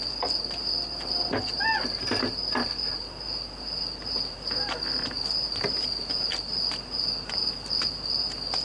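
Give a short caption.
Crickets chirping steadily in a constant, fine pulsing trill, fairly faint. Scattered soft clicks and knocks run through it.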